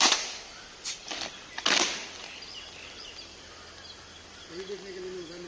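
Two loud foot stamps about a second and a half apart, with a few softer knocks between them, typical of drill movements.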